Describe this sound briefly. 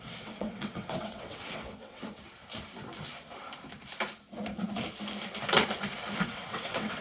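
Cardboard shipping box being opened by hand, its flaps folded back and the plastic-wrapped packing inside handled: scattered short knocks and rustles of cardboard and plastic with quiet gaps between them.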